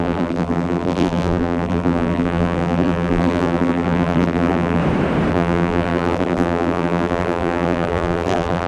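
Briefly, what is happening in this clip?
Surf washing on the shore and wind buffeting the microphone in a steady rush.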